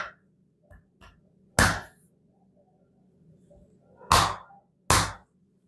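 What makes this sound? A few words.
hand slap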